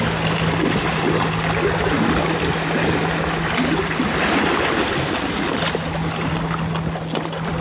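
Small waves lapping and trickling against a rocky shoreline, with a few faint clicks.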